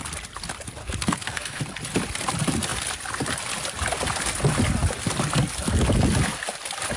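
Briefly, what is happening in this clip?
Netted fish thrashing and splashing in shallow water, a continuous wet flapping full of quick slaps, as they are thrown by hand onto a pile of fish in a wooden boat.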